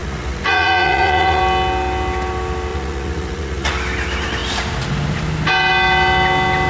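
Church bell of the Basilica of Notre-Dame de Bon-Secours tolling slowly after a funeral: two strikes about five seconds apart, each ringing on and fading slowly.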